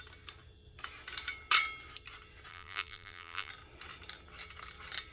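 Light metallic clicks and scraping as a survival shovel's metal blade head is twisted onto its reverse-threaded handle section, with one sharper click about one and a half seconds in.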